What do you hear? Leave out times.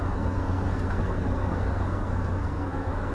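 Cabin noise of a campervan driving at road speed: a steady, deep engine and road drone with tyre hiss above it.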